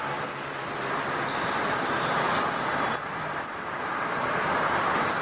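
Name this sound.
car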